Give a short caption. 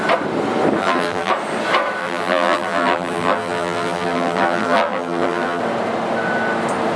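Heavy excavator's diesel engine running steadily while its hydraulic demolition crusher jaws work into a brick wall.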